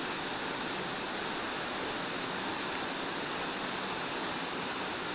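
Waterfall pouring, a steady, even rush of falling water.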